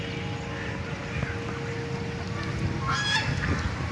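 A goose honks once, briefly, about three seconds in, over steady low background noise.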